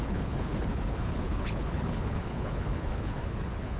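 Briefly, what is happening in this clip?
Wind buffeting the microphone, a steady rumbling noise, with three faint short high ticks spread through it.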